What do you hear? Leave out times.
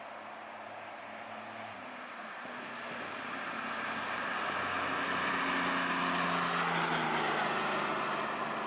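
A car driving past.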